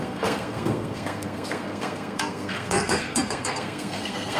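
Sharp clicks and knocks of a chef's knife against a plastic cutting board as scallops are cut, among other clinks of kitchen utensils. The sharpest strikes come in a quick cluster a little past halfway.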